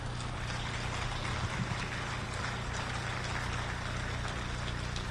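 Audience applause, fairly faint and steady, over a low steady hum.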